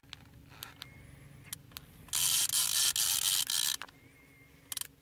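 Fishing reel's drag paying out line with a loud rasping buzz for about a second and a half as a big wels catfish pulls down against the bent rod. A steady low hum runs underneath, with a few scattered clicks.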